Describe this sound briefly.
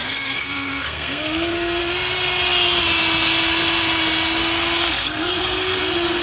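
Electric motors and gear drives of a Huina 1593 radio-controlled excavator whirring in short, stop-start spurts as the boom, arm and turntable move. A low hum cuts in and out repeatedly, with higher whines that rise and fall in pitch.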